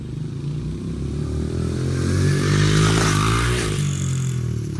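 Honda CRF70 dirt bike's small four-stroke single-cylinder engine revving hard on the run-up to the jump. It grows louder and higher to a peak about three seconds in, then drops in pitch and fades.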